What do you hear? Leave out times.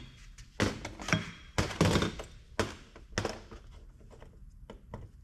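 Hammer striking a screwdriver used as a chisel, prying a BGA chip off an aluminum heatsink: a series of sharp, irregular knocks.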